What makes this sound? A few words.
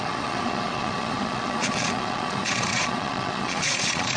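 jewellery tools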